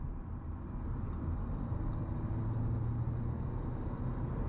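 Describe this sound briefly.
Inside the cabin of an Audi A4 B9 35 TFSI, with its 2.0-litre turbocharged four-cylinder petrol engine, driving at motorway speed: steady tyre and wind noise over a low engine hum.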